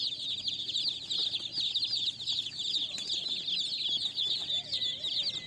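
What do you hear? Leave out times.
Dense, continuous high-pitched peeping of a crowd of chicken chicks, many quick falling peeps overlapping without a break.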